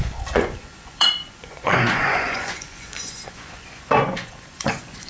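Glass whisky bottles being handled, with a short ringing clink about half a second in, some rustling, and a sharp knock on the stone tabletop about three and a half seconds in.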